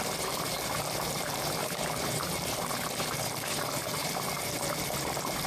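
Thin egg-curry gravy bubbling at a steady boil in a wok, a continuous soft crackle of small popping bubbles.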